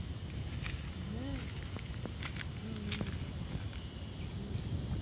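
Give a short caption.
Steady, high-pitched chorus of insects such as crickets or cicadas.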